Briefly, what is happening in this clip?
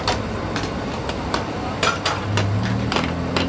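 Metal ladles and spatulas clinking and scraping against shallow metal pans in quick, irregular clusters, over the steady rush of high gas burners.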